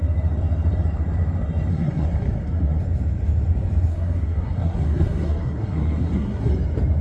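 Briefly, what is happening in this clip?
Mixed freight train rolling past on the rails: a loud, steady low rumble of wheels and cars.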